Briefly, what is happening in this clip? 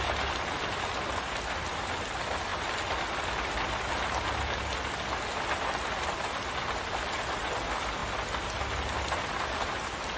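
Steady rain falling, an even hiss of many drops.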